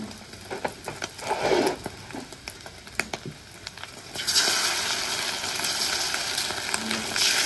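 Egg omelet sizzling in hot oil in an aluminium wok, with light clicks and scrapes of a metal spatula against the pan. The sizzle becomes much louder and steady a little past halfway.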